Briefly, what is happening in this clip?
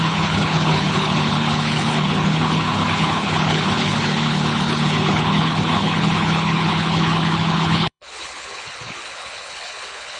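A belt-driven abrasive wheel running with a steady motor hum while a stainless steel knife blade is ground against it, giving a continuous grinding hiss.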